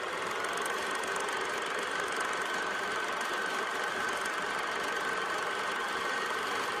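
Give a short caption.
Film projector running, its mechanism clattering steadily under a whirring hum with a thin high whine.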